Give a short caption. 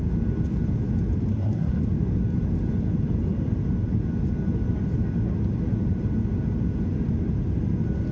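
Steady cabin noise inside a Boeing 737-800 on final approach with flaps extended: the deep, even rush of its CFM56-7B engines and the airflow over the airframe, with a faint steady whine above it.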